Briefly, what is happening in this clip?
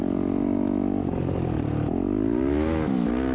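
Turbocharged Yamaha YZ450F single-cylinder four-stroke dirt bike engine running under load while riding, its revs rising and falling again and again as the throttle is worked through the gears.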